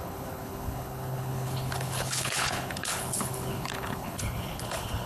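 Footsteps through dry sticks and leaf litter, with twigs snapping underfoot in several sharp cracks, the loudest about two and a half seconds in. A steady low hum runs underneath for the first half.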